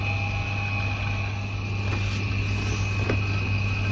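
A steady low machine hum with a faint, steady high-pitched whine above it, and a couple of faint clicks about two and three seconds in.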